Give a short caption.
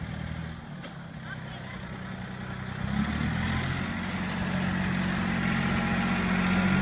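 Engine of a small trackless train running steadily.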